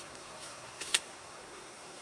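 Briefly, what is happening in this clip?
Wooden graphite pencil scratching lightly on paper in short, intermittent sketching strokes.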